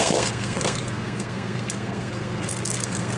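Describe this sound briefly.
Rustling as hands handle jewelry.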